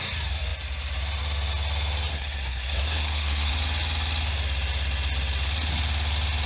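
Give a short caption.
Suzuki V-Strom 250's parallel-twin engine idling on its first run after a top-end overhaul.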